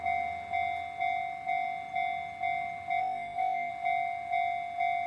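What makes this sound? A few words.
level crossing alarm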